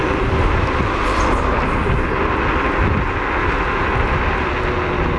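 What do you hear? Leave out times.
Wind rushing over the microphone and road noise while riding a Varla Eagle One electric scooter at speed on its two motors.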